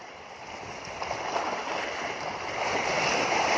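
Rushing noise of sea waves and wind, swelling steadily louder.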